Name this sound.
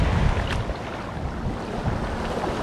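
ocean waves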